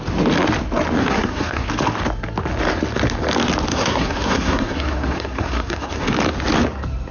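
Fabric of an Arch Grisetti backpack rustling and crinkling as a hand rummages around inside it, in an uneven string of scraping bursts that stops about six and a half seconds in.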